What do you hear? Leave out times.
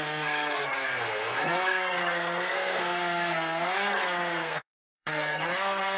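Petrol chainsaw cutting into a wooden log, its engine pitch rising and falling over and over as the throttle is worked through the cuts.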